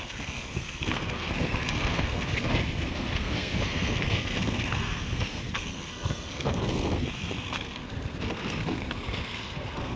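Wind rushing over the microphone of a GoPro Hero 6 on a mountain bike riding down a forest singletrack, a steady low rumble with scattered short clicks and knocks from the bike and trail.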